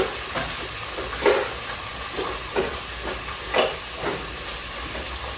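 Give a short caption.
Food frying in a pot with a steady low sizzle and scattered light knocks of a spoon stirring.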